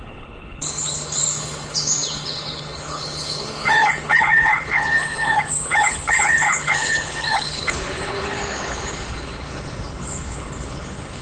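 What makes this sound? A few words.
rooster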